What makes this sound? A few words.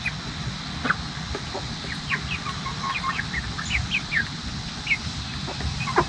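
chicken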